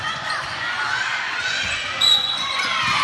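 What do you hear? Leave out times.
Volleyball play in a gymnasium: players and spectators calling and shouting, with sharp thuds of the ball being served and passed several times.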